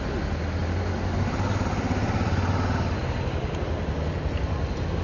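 Car and motorcycle engines idling and creeping in slow city-street traffic close by, a steady low hum under general street noise.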